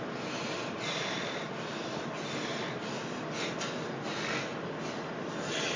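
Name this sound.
steel bar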